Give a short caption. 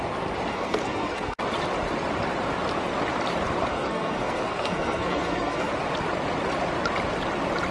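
Shallow stream running steadily over stones, a continuous rushing of water, with a few brief sharp clicks.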